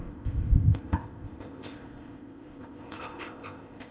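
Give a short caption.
Scattered light clicks and knocks over a steady low hum.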